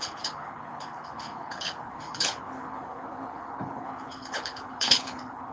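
Light metallic clicks and clinks of steel throwing screwdrivers knocking together as they are handled, a dozen or so faint, uneven ticks with the sharpest about two and a half seconds in and near five seconds.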